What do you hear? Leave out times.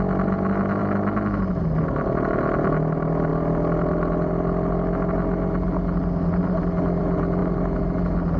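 A road vehicle's engine running under way, over a low rumble of road noise.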